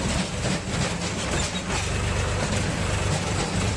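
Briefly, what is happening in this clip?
Tractor's diesel engine running steadily, with a constant clatter and knocking of the machine jolting over the stones of a rocky stream bed.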